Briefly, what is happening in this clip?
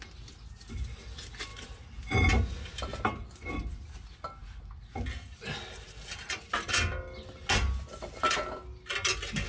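Hand ratchet clicking in uneven runs as it winds a big clamp's screw, pushing a brake caliper piston back into its bore. Now and then there is a louder metal knock.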